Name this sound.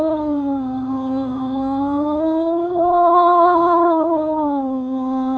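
humming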